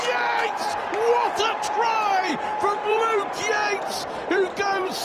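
A man's match commentary runs on without a break, over steady crowd and stadium background noise.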